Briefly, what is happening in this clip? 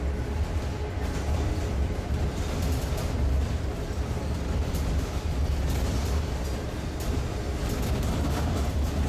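Cabin noise of a Zhong Tong LCK6126EVG city bus under way: a steady low rumble from the road and running gear, with scattered rattles and knocks from the body and fittings.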